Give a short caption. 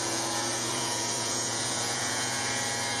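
Grizzly G1023SL 10-inch table saw running steadily, with the blade set low to cut a shallow groove in a hard maple board in two passes, one along each side.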